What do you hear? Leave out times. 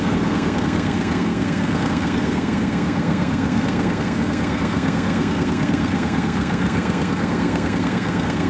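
Suzuki GS550's air-cooled inline-four engine idling steadily with an even, rapid firing pulse. It is running on its first start after a top-end rebuild.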